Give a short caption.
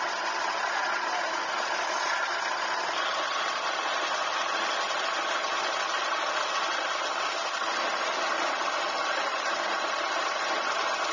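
Wood lathe running while a hand-held gouge cuts a spinning wooden spindle: a steady scraping hiss of the tool shaving the wood over the machine's running noise.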